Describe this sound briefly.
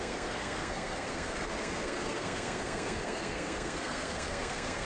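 Ocean waves.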